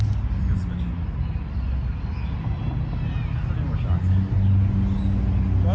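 A volleyball struck once with a sharp slap about a third of half a second in, over a steady low hum that grows a little stronger near the end.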